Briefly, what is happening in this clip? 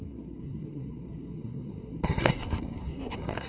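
Steady low roar of an airliner cabin during a low descent.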